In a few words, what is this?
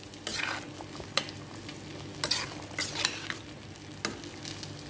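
stirring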